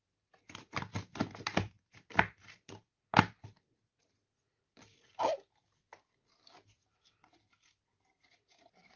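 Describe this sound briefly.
Clear slime being pressed and squeezed by hand in a glass dish, with sticky crackles and pops coming in irregular clusters.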